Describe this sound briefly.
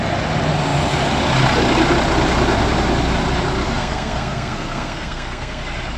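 Steady rumble of a large vehicle running.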